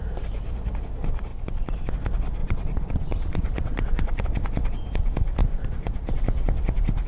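A convex-grind bushcraft knife is shaving curls off a stick of hard seasoned wood: a rapid run of scraping strokes crowded with small clicks, the edge digging in deep with every push. A steady low rumble lies underneath.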